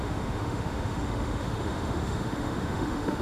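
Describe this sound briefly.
Motor scooter engine running steadily.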